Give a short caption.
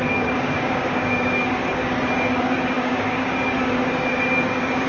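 Coach bus engine running steadily.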